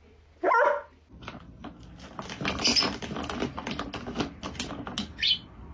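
A dog gives a single bark about half a second in. Then comes a run of light plastic clicks and taps from a swing-top plastic bin lid as a small parrot climbs on it and pushes it, with a short high chirp near the end.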